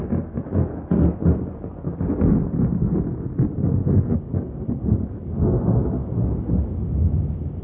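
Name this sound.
thunder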